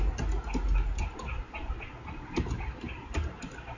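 Computer keyboard typing: irregular keystroke clicks, several a second, over a low hum that fades about a second in.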